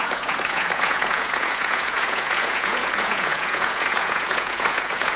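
Theatre audience applauding a comic punchline, a steady patter of many hands clapping.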